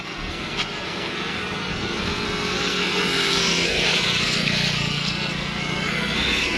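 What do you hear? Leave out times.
Motorbikes and other road traffic passing on a wet road, engines running steadily.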